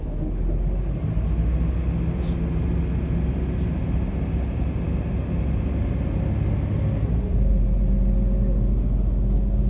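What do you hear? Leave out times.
Cabin sound of a MAZ-105 articulated city bus under way.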